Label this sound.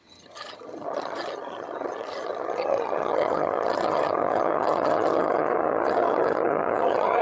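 rocket explosion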